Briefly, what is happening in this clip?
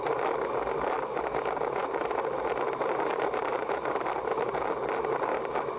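Steady rush of wind and road-bike tyre noise while riding at race speed, unchanging throughout.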